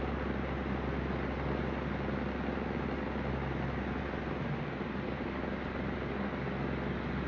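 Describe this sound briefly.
Loren Sid desk fan running at full speed: a steady rush of air from the blades over a constant low motor hum. The fan now runs strongly, its weak, slow motor fault fixed.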